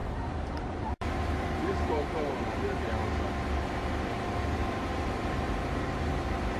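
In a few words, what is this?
goat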